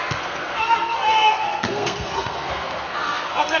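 Indoor volleyball rally: a few sharp hits of the ball, two of them close together about two seconds in, over the steady murmur of an arena crowd, with short squeaks of shoes on the court.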